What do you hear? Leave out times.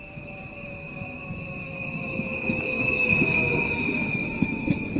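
NS Sprinter electric multiple unit pulling in alongside the platform.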